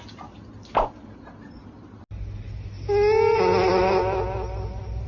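A single short knock about half a second in. Then a sleeping dog whines: one long, wavering note that fades away.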